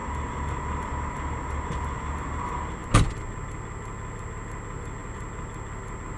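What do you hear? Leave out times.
Kenworth truck's diesel engine idling with a steady low pulsing.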